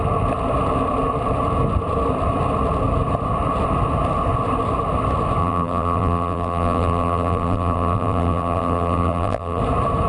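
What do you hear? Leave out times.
Steady rush of wind over a bike-mounted camera's microphone while descending a mountain road on a bicycle.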